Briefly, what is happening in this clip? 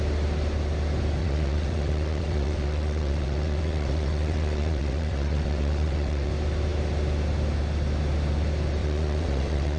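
Cessna 172's piston engine and propeller running steadily in flight, heard from inside the cockpit as a loud, unchanging deep drone with a steady hum above it.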